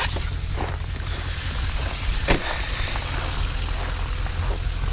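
Steady low rumble around a pickup truck as its door is opened and someone climbs out, with a few knocks and one sharp clunk about two and a half seconds in.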